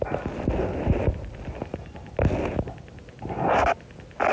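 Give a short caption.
Chickens close to the microphone making a series of short, harsh calls with a few sharp clicks among them.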